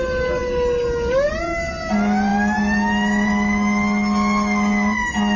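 A fire engine's Federal Q mechanical siren heard from inside the cab, winding up in two steps and then slowly rising and falling. From about two seconds in, a long steady blast of the air horn sounds over it, broken briefly near the end.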